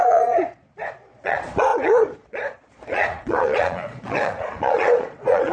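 Dogs in a kennel pack barking repeatedly, about ten short barks one after another, some bending up and down in pitch.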